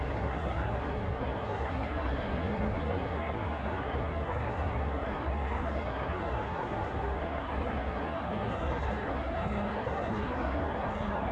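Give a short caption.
Long intermodal freight train, its wagons loaded with containers and trailers, rolling past at a steady speed: a continuous, even rumble of wheels on rail.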